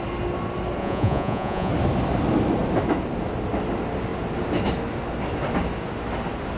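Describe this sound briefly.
Running sound inside a Keikyu New 1000 series 1890-subseries car with a Toyo hybrid SiC VVVF inverter: a steady rumble of the train under way, with a faint high whine from the traction drive slowly rising in pitch.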